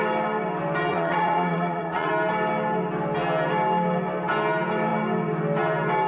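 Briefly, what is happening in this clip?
Several church bells swinging and ringing together in a peal, their clappers striking over and over so the strokes overlap into a dense, steady clang.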